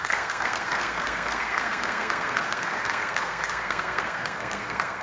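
A crowd applauding: many hands clapping together in a dense, steady patter that eases slightly near the end.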